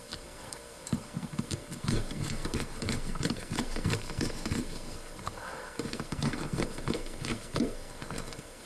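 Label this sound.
screwdriver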